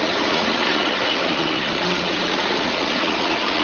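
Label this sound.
traffic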